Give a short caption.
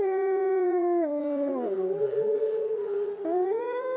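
Gray wolves howling in chorus with low-throated, overlapping howls.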